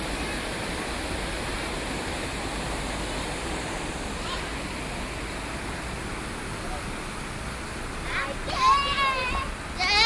Beitou Library, Taipei City - Soundwalk
walking in the Park, at night, Sony PCM D50 + Soundman OKM II